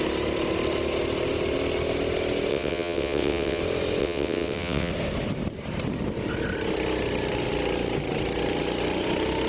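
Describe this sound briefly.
Go-kart engine running hard, heard from the kart's own onboard camera. Its pitch dips and climbs again several times as the kart slows for corners and accelerates out of them.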